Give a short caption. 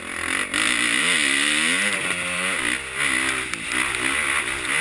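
Motocross bike engine heard from the rider's helmet, revving hard and falling away again and again as the throttle is opened and closed through the gears.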